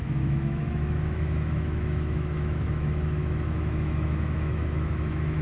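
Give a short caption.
Tractor diesel engine droning, heard from inside the cab.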